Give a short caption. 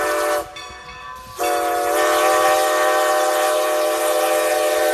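Strasburg Rail Road No. 90, a 2-10-0 steam locomotive, sounds its steam whistle in the grade-crossing pattern: long, long, short, long.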